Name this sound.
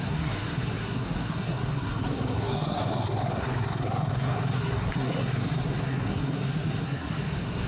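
traffic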